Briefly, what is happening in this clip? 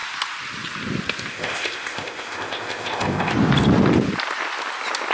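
Outdoor ambience at tennis courts: scattered faint ticks and knocks.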